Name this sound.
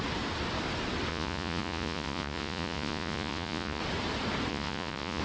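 river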